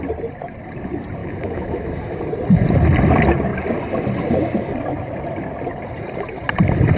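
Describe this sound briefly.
Scuba diver breathing through a regulator underwater.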